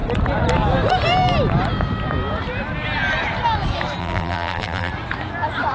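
Several voices of children and adults calling and shouting over one another across an open playing field, with scattered sharp clicks.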